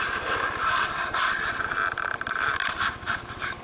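Rustling and scraping of brush and twigs against clothing and the camera as the wearer pushes through forest undergrowth: a run of irregular scratchy bursts that stops shortly before the end.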